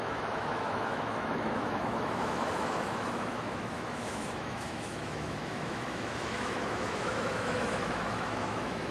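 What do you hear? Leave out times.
Street traffic going by.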